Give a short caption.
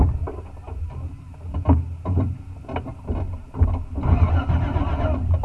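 Off-road vehicle's engine running at a low, steady hum heard from inside the roll-caged cabin, with scattered knocks and rattles.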